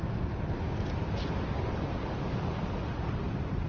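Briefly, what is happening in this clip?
Surf washing onto a pebble beach, with wind buffeting the microphone in a steady low rumble. A few faint clicks come through now and then.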